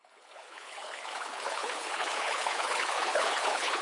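Flowing stream water rushing steadily, fading in over the first second or so.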